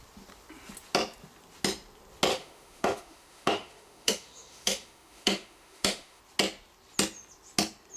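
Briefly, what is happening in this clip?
Cold Steel Trail Hawk tomahawk chopping into a hard seasoned elm log: a long run of sharp, single chops.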